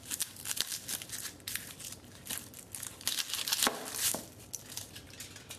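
Chef's knife sawing the top off a whole garlic bulb: the bulb's dry papery skin crackles and crunches in irregular bursts under the blade, loudest a little after halfway. A crinkle of aluminium foil joins near the end.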